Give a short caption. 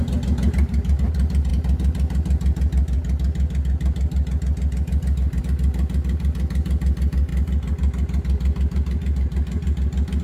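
Honda VTX1800's V-twin engine idling steadily through an aftermarket Cobra exhaust, with a deep, even pulse of firing strokes.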